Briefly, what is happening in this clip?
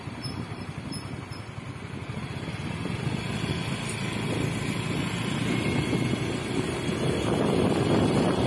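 Motor scooter running while riding, with wind rushing on the microphone.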